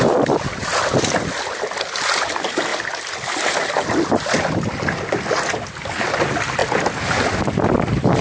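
Water splashing and rushing along the hull of a small sailing dinghy under way, with wind buffeting the microphone. It grows louder in the last couple of seconds.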